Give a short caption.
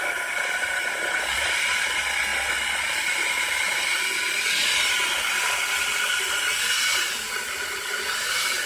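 Homemade electric jet drive running on a 10S battery pack, its motor and impeller shaft spinning with a high whine over a rough mechanical whir.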